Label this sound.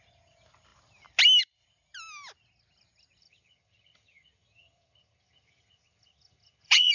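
parakeet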